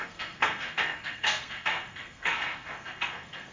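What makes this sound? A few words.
whiteboard wiping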